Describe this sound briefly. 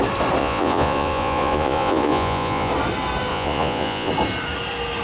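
Nishitetsu 9000 series electric train heard from inside the car: wheels clacking over rail joints, with the whine of its Toshiba hybrid-SiC IGBT-VVVF inverter and totally enclosed induction traction motors. The tones slowly fall in pitch and the sound eases as the train slows.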